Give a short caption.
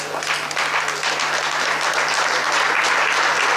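Audience applauding.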